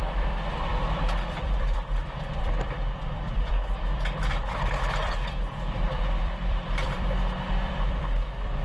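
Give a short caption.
1998 Subaru Impreza 2.5 RS's flat-four engine driven hard at rally pace, its pitch climbing and dropping repeatedly as it revs through the gears, over steady road roar with frequent sharp knocks.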